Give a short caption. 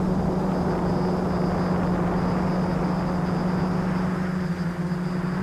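FPV multirotor drone's electric motors and propellers humming steadily at one pitch.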